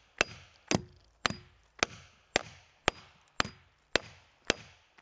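Steel axe head hammering the spine of a Wolfgangs W1 full-tang knife, driving the blade into a dead tree trunk: about eleven sharp metal-on-metal strikes, evenly spaced at roughly two a second, each with a brief ring.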